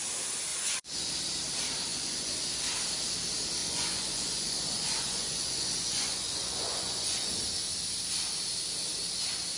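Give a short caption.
High-pressure washer jet spraying water against a car's underside and body, a steady loud hiss over a faint pump hum.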